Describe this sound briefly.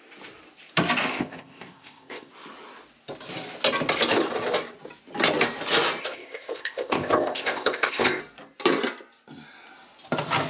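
Stainless steel pots, lids and pans clanking and clattering against each other as they are pulled out of an under-sink cabinet and set down, in repeated bursts of handling.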